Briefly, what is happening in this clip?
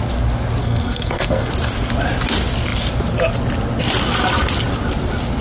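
Rustling and crackling in fallen pine branches as a man moves on the trunk and handles a steel rigging cable.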